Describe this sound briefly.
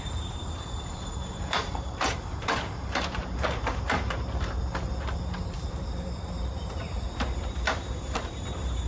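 Forest insects droning steadily at a high pitch over a low rumble.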